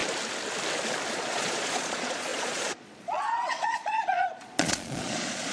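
Steady rush of creek water that stops abruptly, then high, rising-and-falling yells from people jumping off a rock ledge, and a splash into the creek about five seconds in, followed by churning water.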